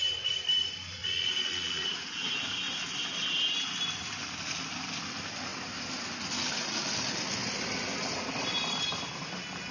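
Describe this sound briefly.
Busy city street traffic: a close auto-rickshaw and passing cars running, over steady road noise.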